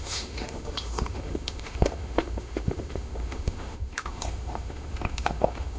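Close-miked mouth sounds of someone eating ice cream off a spoon: scattered wet smacks and clicks of lips and tongue.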